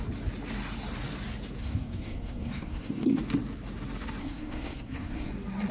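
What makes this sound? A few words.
pouring powder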